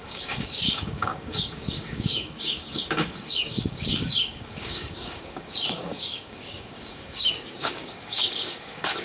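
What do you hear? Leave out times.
Small birds chirping over and over, with a few sharp clicks.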